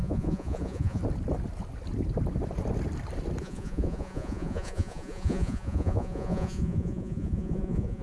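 Wind buffeting an action camera's microphone, a heavy low rumble that gets louder about five seconds in, over the wash of shallow water.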